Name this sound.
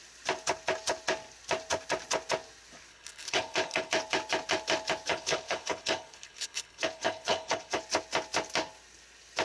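knife chopping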